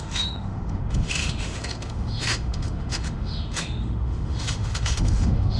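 A tooling tool scraping along a fresh bead of caulk at the joint between concrete and brick, in a series of short strokes as the bead is smoothed.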